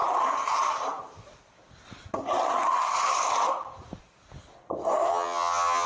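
A Swiss steel smoothing trowel drawn across wet gypsum plaster on a wall, scraping in three long strokes about two and a half seconds apart.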